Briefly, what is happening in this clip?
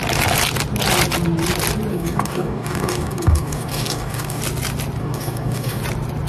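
Thin plastic bag crinkling as it is handled.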